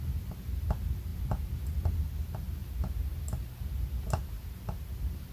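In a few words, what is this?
smoke rings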